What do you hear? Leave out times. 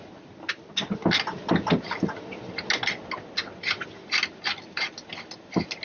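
Irregular metallic clicks and taps as a threaded retaining ring is screwed by hand onto the fuel filter housing of a Westerbeke marine diesel engine.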